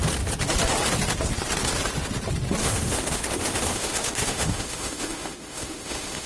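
Doves in a wire-mesh aviary, wings flapping and fluttering in short bursts, the loudest about half a second in, with some cooing.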